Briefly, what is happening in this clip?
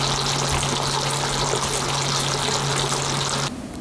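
Mapo-style ground pork and garlic chive sauce simmering in a frying pan: steady bubbling with many small crackles and pops, over a low steady hum.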